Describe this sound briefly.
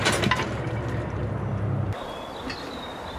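A steady engine hum and mechanical clicking while a tipped-over mini tractor is dragged upright and out of the mud.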